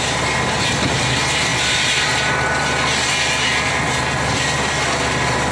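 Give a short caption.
Engine-driven bush-clearing machine running steadily while cutting sicklebush.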